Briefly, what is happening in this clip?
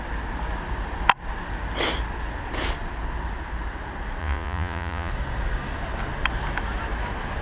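City street traffic noise on wet roads: a steady rumble and hiss of passing cars.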